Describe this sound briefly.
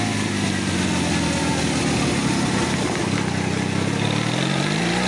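Motorcycle engine running while the bike is ridden, heard from a camera mounted on the bike.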